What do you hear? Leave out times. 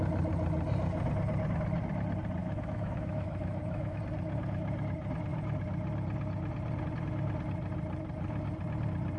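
Johnson V4 two-stroke outboard motor running steadily at idle.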